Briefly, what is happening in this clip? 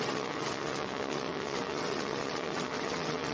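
Boeing CH-47 Chinook twin-turbine, tandem-rotor helicopter hovering, a steady drone of rotors and turbines with a few held tones.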